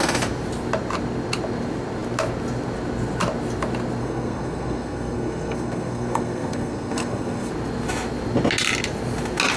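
Sparse small metallic clicks and clinks from a screwdriver being picked up from among other hand tools on a wooden desk and turned against the screw on the back of a small computer's metal case. A short cluster of louder clinks comes about eight and a half to nine and a half seconds in, as the screwdriver is set back down among the tools.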